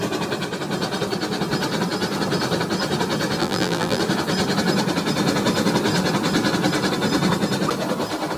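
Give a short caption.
Battery-powered toy train running on plastic track: a steady whirring and clattering from its small motor and wheels.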